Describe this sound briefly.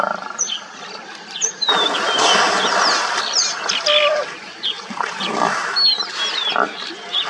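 Birds chirp throughout, with short falling high calls.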